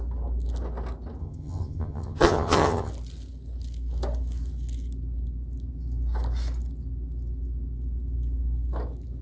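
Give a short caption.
Knocks and clunks of plastic and metal parts as a Ricoh copier's finisher is reattached to the machine.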